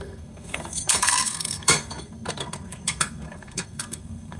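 Diecast toy front-loader garbage truck being worked by hand, its stiff lift arms and toy dumpster making small clicks and clinks, with a short scraping rattle about a second in.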